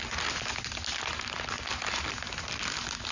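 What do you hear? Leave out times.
Brown kraft paper bags handled and folded by hand: irregular crinkling and rustling of paper.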